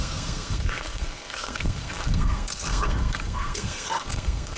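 Metal spatula stirring watery crab curry in a metal wok, with repeated clicks and scrapes against the pan over a steady low rumble.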